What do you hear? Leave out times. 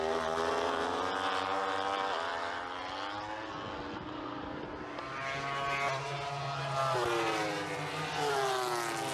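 MotoGP racing motorcycles with 1000 cc four-cylinder engines passing at speed, the engine pitch sweeping up and down as the bikes approach, pass and change gear. The sound jumps abruptly from one pass to the next a few times.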